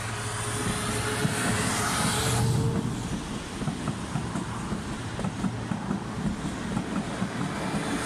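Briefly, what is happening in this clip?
A test train top-and-tailed by two class 73/9 electro-diesel locomotives passes close by underneath.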